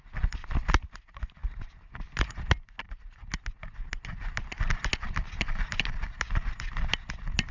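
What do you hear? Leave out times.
A Doberman pinscher running on grass with a camera strapped to her body: fast, irregular thumps and knocks from her footfalls and the jolting mount, over a low rumble of wind and rubbing on the microphone.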